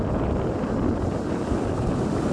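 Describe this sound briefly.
Ocean surf breaking on a sand beach and against the rocks of a jetty, a steady rushing wash with wind buffeting the microphone.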